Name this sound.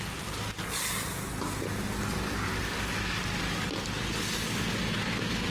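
simmering pot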